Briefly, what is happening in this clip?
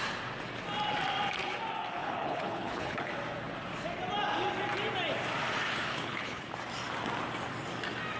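Youth ice hockey on an indoor rink: skate blades scraping the ice and sharp knocks of sticks and puck, with indistinct children's and adults' voices calling out, over a steady low hum.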